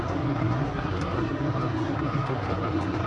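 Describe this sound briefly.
A motor runs steadily as the DIY mini tractor pushes soil with its front blade, making a constant hum with a steady whine on top.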